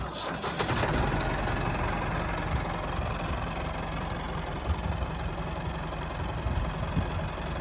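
Tractor engine running steadily with a rapid low chugging, fading away near the end as the tractor drives off.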